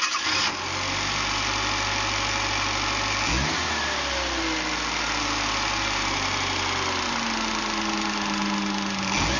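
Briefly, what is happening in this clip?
Fiat Panda 900 i.e.'s four-cylinder petrol engine starting and settling into a steady idle, running on newly fitted spark plug leads. The noise the owner was hoping to cure is still there.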